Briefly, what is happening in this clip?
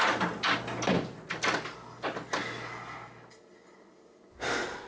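A wooden interior door being shut with its brass doorknob turned: a run of sharp clicks and knocks from the knob and latch.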